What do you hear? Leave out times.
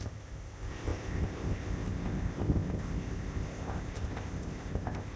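Car driving slowly over a rough, rutted dirt-and-gravel road: engine and road noise with uneven bumps and jolts.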